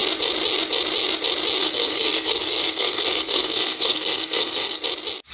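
Battery-powered toy train set running on plastic track, a steady rhythmic clicking and rattling at about three to four beats a second from the locomotive's motor and wheels. It stops abruptly near the end.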